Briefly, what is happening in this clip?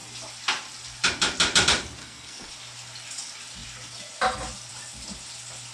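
Clinks, knocks and scrapes of a metal utensil and a sauce jar on a pizza pan as pizza sauce is spread over the dough, coming in short clusters over a steady low hum and hiss.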